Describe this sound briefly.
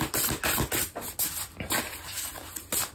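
A deck of tarot cards shuffled overhand by hand.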